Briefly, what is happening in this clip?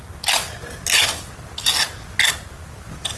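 A steel trowel scraping lime mortar off a hand board and pressing it into the joints of a stone wall.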